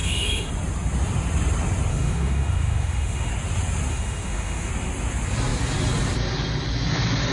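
Steady rushing, rumbling noise of wind and floodwater picked up outdoors, with wind buffeting the microphone, and a brief high tone just under half a second in.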